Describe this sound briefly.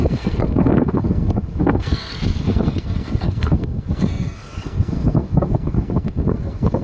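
Wind buffeting the microphone in uneven gusts, with scattered small clicks and knocks.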